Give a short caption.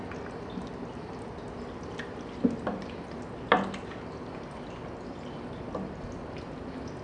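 Wooden spoon stirring thick chili in a large stockpot, knocking against the pot now and then: about six sharp, irregularly spaced knocks.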